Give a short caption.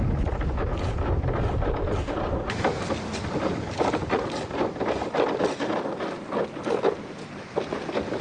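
Wind buffeting the microphone over breaking surf.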